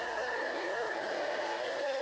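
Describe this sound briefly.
Diesel engine of a loaded light truck pulling uphill, running steadily.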